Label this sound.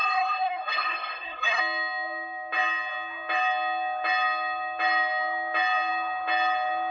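church bell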